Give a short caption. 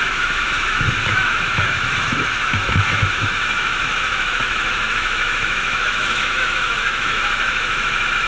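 Go-kart engines idling steadily in a queue.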